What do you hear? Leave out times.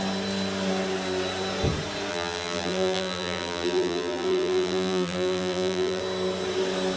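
Bissell PowerForce Helix upright vacuum cleaner running on carpet: a steady motor hum with a thin high whine.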